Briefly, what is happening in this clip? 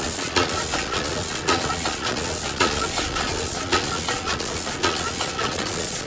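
VG52A vertical form-fill-seal packaging machine with a 16-head multihead weigher running in production, bagging chips: a steady mechanical noise with a rapid, regular clicking and clacking from the machine's cycling.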